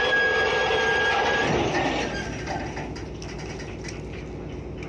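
Lifeboat davit winch running with a steady whine and a high squeal, stopping about two seconds in; a low steady machinery hum carries on underneath.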